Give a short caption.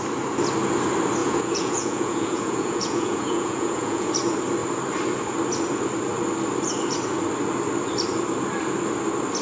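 Steady high-pitched drone of insects in the tree canopy, over a low steady hum.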